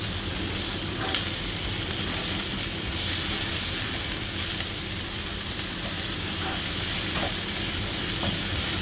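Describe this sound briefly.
Sliced onions and blocks of frozen garlic-ginger paste sizzling steadily in a little oil in a nonstick frying pan, stirred with a spoon that scrapes and clicks against the pan now and then.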